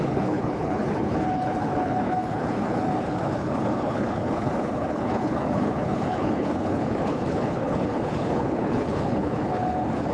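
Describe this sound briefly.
Diesel-hauled train in motion on the line, a steady loud running noise of wheels on rail and engine, with a faint brief whine of wheel squeal now and then.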